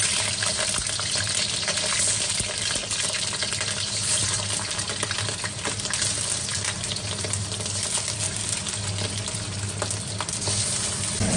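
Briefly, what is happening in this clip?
Hot oil sizzling as chicken wings fry in a wok.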